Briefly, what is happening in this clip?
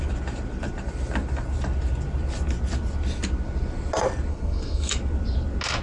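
Small scattered clicks and taps of a screwdriver backing out the screws of a Yamaha R6 carburettor's diaphragm top cover, with the parts handled and set down, over a steady low hum.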